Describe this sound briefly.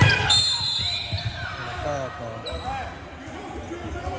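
Basketball game sounds in a gym.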